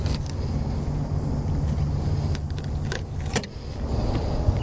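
Knife working through a flathead on a plastic cutting board during filleting, with a few short clicks and taps, over a steady low hum.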